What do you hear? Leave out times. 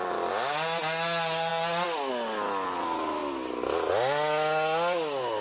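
STIHL MS 250 two-stroke chainsaw revving up and down over and over.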